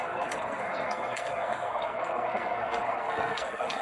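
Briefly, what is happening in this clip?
O gauge model freight train rolling past on its track.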